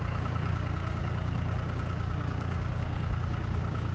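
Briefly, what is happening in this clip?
Tractor engine running steadily while driving, towing a loaded feed wagon.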